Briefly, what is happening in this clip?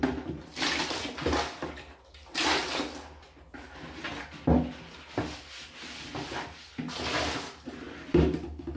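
Gloved hands scrubbing and sloshing soapy water in plastic garbage cans in a bathtub. Irregular swishing and splashing runs throughout, with a few sharp knocks as the plastic cans are handled against each other and the tub.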